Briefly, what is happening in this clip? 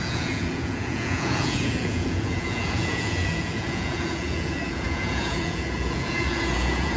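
Union Pacific double-stack intermodal freight train passing close by: a steady heavy rumble and clatter of steel wheels on the rails.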